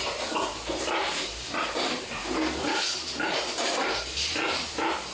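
Sow in a farrowing crate grunting, a steady run of short grunts about two or three a second.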